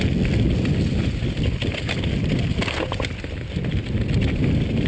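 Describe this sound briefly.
Jamis Dakar XAM mountain bike descending a dirt singletrack.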